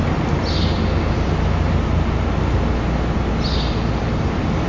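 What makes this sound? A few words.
ambient noise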